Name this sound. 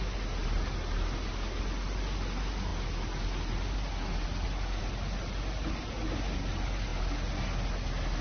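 floodwater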